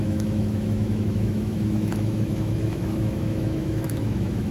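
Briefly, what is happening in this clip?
A motor running steadily with a low, even hum that swells and eases slightly, with a few faint clicks.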